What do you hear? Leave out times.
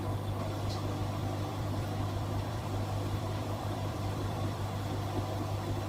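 AEG Öko-Lavamat 88840 front-loading washing machine filling with water for its rinse: a steady low hum with the even rush of water pouring into the drum.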